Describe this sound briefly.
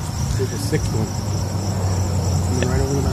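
Insects chirring steadily: a continuous, finely pulsing high trill, over a low hum.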